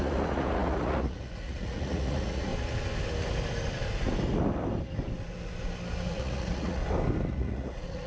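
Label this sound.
moped engine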